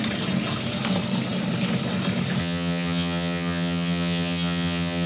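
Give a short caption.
Chicken in coconut-milk sauce boiling in a frying pan: a steady bubbling hiss.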